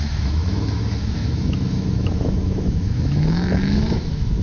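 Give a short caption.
Land Rover 4x4 engine running under off-road driving, with a steady low drone.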